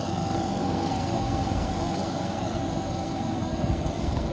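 Small engine of a walk-behind wicket machine running steadily at an even pitch, heard from a distance.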